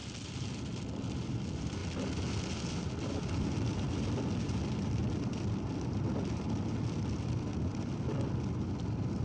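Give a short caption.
Steady road and engine noise of a car driving on a wet highway, heard from inside the cabin, with rain on the windscreen.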